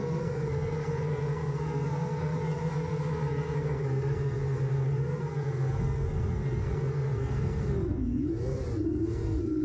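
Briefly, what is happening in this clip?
Brushless motors of a 6-inch FPV quadcopter (3Bhobby 2306 2700KV) whining steadily, the pitch wavering up and down with the throttle.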